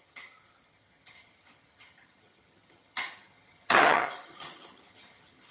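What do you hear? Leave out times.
Light metallic clicks and clinks of BX armoured cable and its metal connector being handled.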